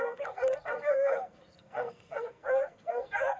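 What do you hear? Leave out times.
Several hunting dogs baying on a hare's scent trail, their calls coming quickly and overlapping.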